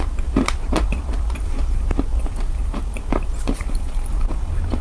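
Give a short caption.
Close-up chewing of pressed edible chalk.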